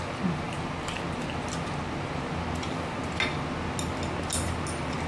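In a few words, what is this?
cutlery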